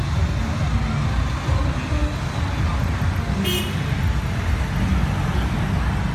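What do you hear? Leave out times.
Busy outdoor street sound: a steady low rumble of traffic mixed with people talking.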